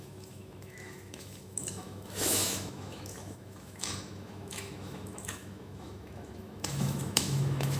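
Fingers mixing vegetable pulao with beef curry gravy on a steel plate: soft, wet squishing with small clicks, and one louder squelch about two seconds in. A low steady hum comes in near the end.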